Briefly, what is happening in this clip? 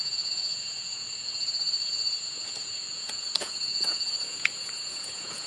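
Steady, high-pitched chorus of night insects.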